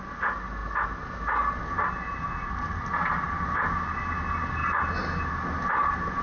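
Sound-decoder steam chuffs from a model GWR 0-6-0 tank locomotive's small onboard speaker as it runs at a low speed step, about two chuffs a second at first, then further apart, over a steady faint whine.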